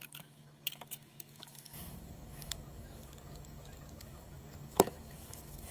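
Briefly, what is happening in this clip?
Gloved hands handling and fitting together the walls of a small white mold box, with scattered small clicks and taps.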